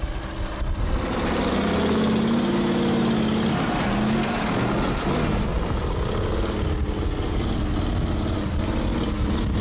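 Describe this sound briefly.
Diesel engines of 8x8 off-road trial trucks working hard and revving up and down as the trucks climb over dirt obstacles.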